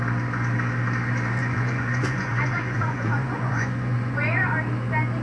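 Game-show audio from a wall-mounted television, picked up across a small room: faint, indistinct voices over a steady low hum.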